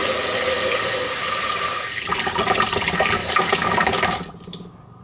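Water running from a single-lever kitchen mixer tap and splashing into the sink. It cuts off about four seconds in as the cat pushes the lever closed, and a few drips follow.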